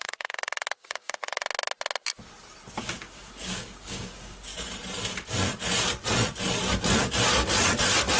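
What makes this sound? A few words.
handsaw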